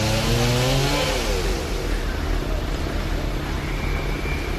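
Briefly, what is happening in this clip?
Chainsaws revving up and down again and again as they cut through a logjam of trunks and branches.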